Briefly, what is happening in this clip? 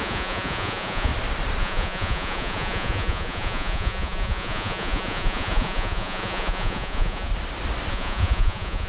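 A waterfall about 80 metres tall plunging into its pool: a loud, steady rush of falling water. Uneven gusts of wind buffet the microphone with a low rumble.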